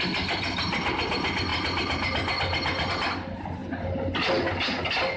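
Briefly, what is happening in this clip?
Hydraulic rock breaker on a Caterpillar excavator hammering boulders in rapid, even blows over the excavator's diesel engine.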